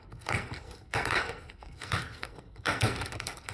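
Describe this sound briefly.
Front bezel of a Lenovo Legion 7 laptop screen being pried off the display with a thin pry tool: irregular sharp clicks and snaps.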